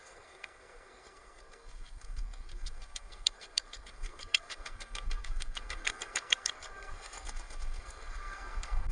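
Hand hoe scraping and raking loose, dry soil and straw onto a planting ridge: a quick run of gritty scratches from about one and a half seconds in, thinning out near the end, over a steady low rumble.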